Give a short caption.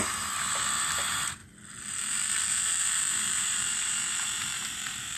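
Life-Like N-scale Pennsylvania E8 model locomotive's DC motor and gears running with a high whine. It comes in several stretches that each grow louder, broken by about four short stops, with a few sharp clicks.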